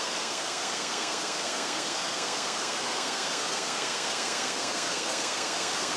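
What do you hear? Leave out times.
Thunderstorm rain coming in, a steady hiss of rain falling on the trees and ground.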